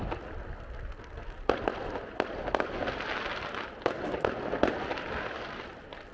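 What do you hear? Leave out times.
Aerial fireworks bursting.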